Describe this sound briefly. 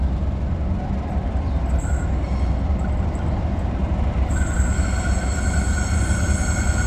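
Diesel-electric locomotive hauling a passenger train through curved station trackwork, its engine rumbling and growing louder as it approaches.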